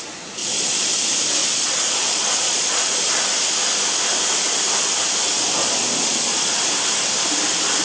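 A steady hiss that starts suddenly about half a second in and holds level throughout.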